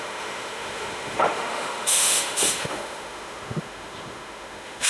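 Choshi Electric Railway car 2001 standing at the platform, venting compressed air: two short hisses, then a longer, louder hiss near the end that fades away.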